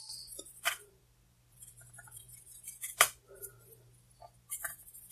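Cotton swab scrubbing the inside of a plastic power bank case while it is cleaned with alcohol, with scattered light plastic clicks and taps as the pieces are handled; the sharpest tap comes a little past the middle.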